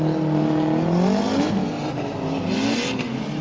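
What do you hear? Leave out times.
Drift cars' engines revving up and down quickly as the cars slide past one after another, with short rushes of tyre noise on the wet track now and then.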